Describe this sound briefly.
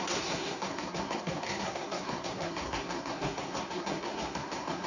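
CNY E960 computerized embroidery machine running, its needle stitching at a fast, even rate.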